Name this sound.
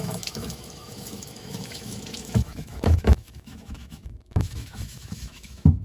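water tap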